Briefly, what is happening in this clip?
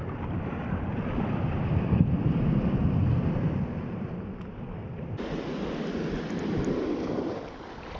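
Small waves breaking and washing up a sandy shore, with wind buffeting the microphone.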